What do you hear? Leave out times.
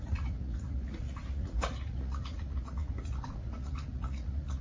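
Jindo dog chewing a piece of turkey jerky: faint, scattered crunching clicks over a low steady room hum.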